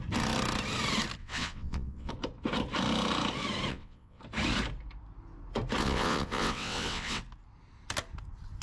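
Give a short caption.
Hand tools working metal fasteners loose on a car's engine mount.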